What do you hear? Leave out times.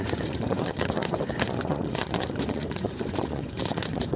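Off-road bicycle riding a dirt track: wind buffeting the action camera's microphone over the rumble of the tyres, with frequent small clicks and rattles.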